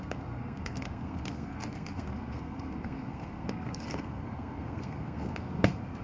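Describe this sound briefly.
Irregular light clicks and taps of a plastic treat cube as a rabbit noses and shoves it across carpet.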